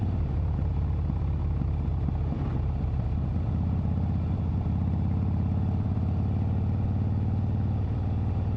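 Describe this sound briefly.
Harley-Davidson Breakout's V-twin engine running loud under way.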